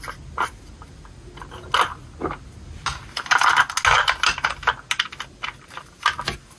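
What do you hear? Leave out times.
Handling noises of a toy and its packaging.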